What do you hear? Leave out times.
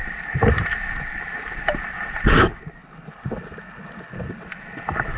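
Underwater camera audio.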